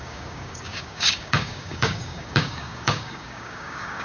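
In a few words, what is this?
basketball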